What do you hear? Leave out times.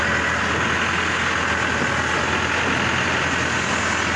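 Maxxi Bimo 102 SS crawler combine harvester's engine running steadily as the machine crawls down loading ramps off a truck.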